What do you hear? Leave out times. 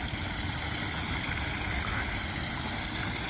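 Steady outdoor background noise: an even, low rush with no distinct events.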